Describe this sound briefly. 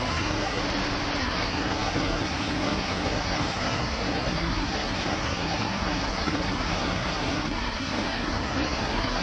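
Kawasaki Ultra 300X jet ski's supercharged four-cylinder engine running steadily at cruising speed, its hum holding an even pitch under a loud rush of wind and water.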